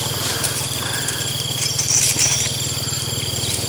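Insects chirring in steady high tones, over a low steady hum.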